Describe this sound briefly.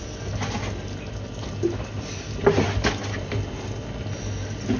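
Wooden spoon stirring a thick cream sauce in a pan, with a few soft scrapes and knocks of the spoon, over a low steady hum.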